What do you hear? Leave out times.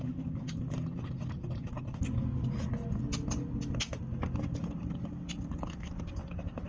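Eating chicken curry by hand from a steel tray: chewing and biting on chicken.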